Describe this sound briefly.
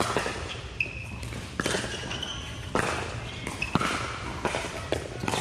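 Pickleball rally.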